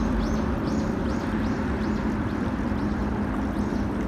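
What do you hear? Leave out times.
A small, shallow rocky mountain stream trickling and gurgling steadily, over a steady low rumble.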